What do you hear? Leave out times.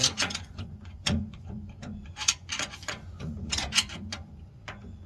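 Irregular metallic clicks and clunks from the worn spider gears of the Nissan Frontier's open rear differential as they are rocked and pried with a screwdriver. The gears move a lot: they are worn out.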